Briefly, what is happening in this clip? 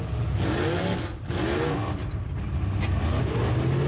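Demolition derby car's rear-mounted V8 running loud inside the stripped cabin, its pitch rising and falling as it revs up and eases off.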